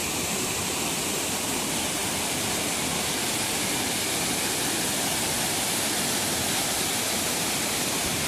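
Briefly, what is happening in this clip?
Mountain waterfall plunging down a narrow rock gorge.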